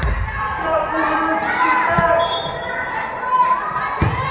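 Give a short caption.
A volleyball rally in a large echoing gymnasium: a few hollow thumps of the ball being struck and hitting the wooden floor, under girls' voices calling and shouting across the court, with cheering as the point ends.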